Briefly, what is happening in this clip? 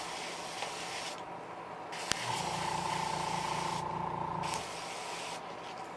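Airbrush spraying paint onto a fishing lure: a hiss of air that comes and goes as the trigger is worked.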